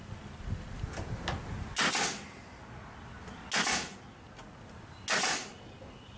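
Pneumatic brad nailer firing three times into wooden framing, roughly a second and a half apart, each shot a sharp snap with a brief hiss after it.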